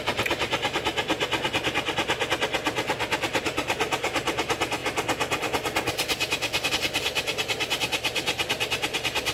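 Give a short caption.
A white hand-held strobe flare (SMOKE-X Hand-Flash) burning.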